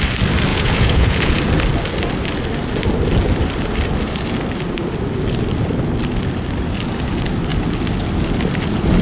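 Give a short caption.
Wind buffeting the microphone.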